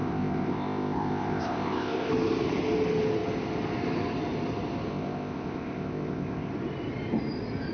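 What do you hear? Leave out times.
Indian Railways WAP-7 electric locomotive and its passenger coaches rolling slowly in along a platform.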